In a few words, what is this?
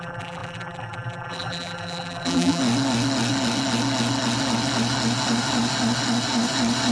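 metal lathe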